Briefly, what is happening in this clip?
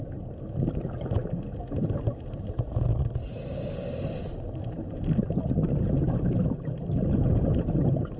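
Scuba diver breathing through a regulator under water.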